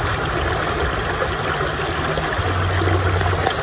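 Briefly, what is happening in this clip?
Shallow stream rushing and trickling over rocks, a steady wash of water.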